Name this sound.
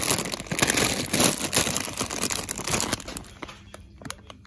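plastic bag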